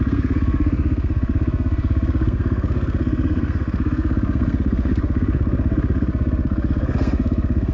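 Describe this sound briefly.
Dirt bike engine running steadily with a low, even rumble and no revving, with a few faint clicks over it.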